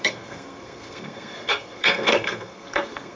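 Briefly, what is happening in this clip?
Metal clicks, clinks and knocks from a Granberg Alaskan small log milling attachment as its frame is set to depth.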